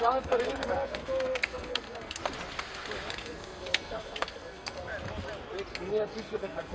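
Men's voices talking and calling out on an open pitch, with scattered sharp slaps of hands as the two teams high-five and shake hands before kick-off.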